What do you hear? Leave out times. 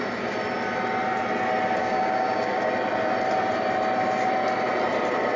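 O gauge model train running on the layout track.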